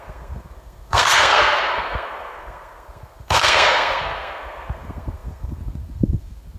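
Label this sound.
gunshot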